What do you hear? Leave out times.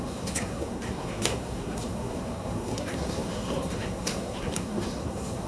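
A person chewing a mouthful of bread spread with Nutella close to the microphone.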